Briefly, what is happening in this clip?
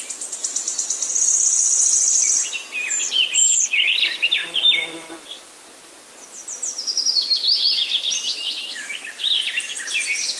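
Birds chirping in repeated bouts of quick, high twittering, with a steady, high insect-like buzz between the bouts.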